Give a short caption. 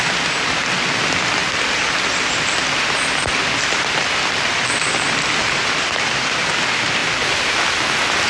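Steady rain falling in a forest, an even hiss with scattered sharp drips landing close by.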